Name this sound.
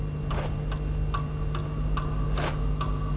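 clock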